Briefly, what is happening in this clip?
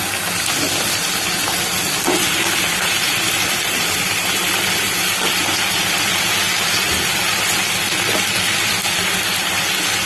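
Chopped onions, green chillies and curry leaves frying in oil in an aluminium pot: a steady sizzle while they are stirred and marinated fish fillets are laid in on top. A few sharp clicks stand out now and then.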